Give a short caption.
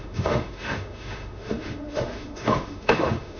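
Wooden spatula stirring and turning raw, washed rice in a pot: irregular scraping strokes of the spatula through the grains and against the pot.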